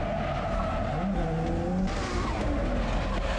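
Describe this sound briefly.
A drift car's engine revving hard, its pitch climbing and dropping again and again as the throttle is worked, with tyres squealing and skidding.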